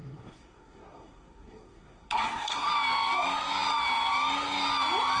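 Small electric gear motor of an automatic chicken coop door switching on suddenly with a click about two seconds in. It runs with a steady, gently wavering whine as it winds the cord to raise the door.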